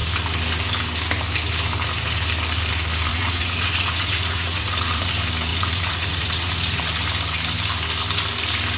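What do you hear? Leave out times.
Coated prawns deep-frying in hot oil in a wok: a steady sizzle with fine crackling, and a few sharper clicks.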